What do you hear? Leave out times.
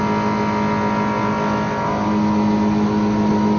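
Haas CNC milling machine running as it mills an impeller under coolant spray: a steady machine hum that shifts pitch a few times as the cut changes.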